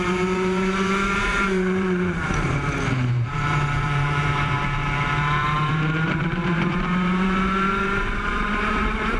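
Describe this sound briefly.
Yamaha KT100 single-cylinder two-stroke kart engine running at racing speed, heard onboard; its pitch sags several times as the kart slows for corners and climbs again on the straights.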